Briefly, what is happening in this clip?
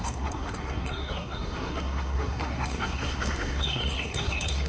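A dog panting, quiet and fairly even throughout.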